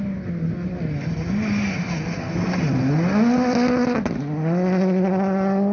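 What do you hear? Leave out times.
Rally car engines at high revs on a gravel stage, one of them a Hyundai i20 R5. The pitch rises and falls as the drivers lift and accelerate, with a few climbs that drop off sharply at gear changes.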